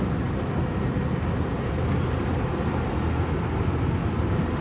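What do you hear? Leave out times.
Zoomlion FH100E tracked rice combine harvester running at close range.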